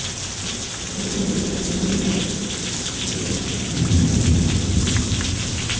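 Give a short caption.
Heavy rain pouring steadily, with rolls of thunder.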